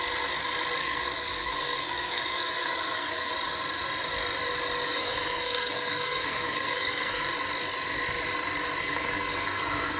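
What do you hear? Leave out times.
Wood lathe running while a hand-held gouge cuts a spinning wooden bowl: a steady whine from the lathe under the hiss of the cut.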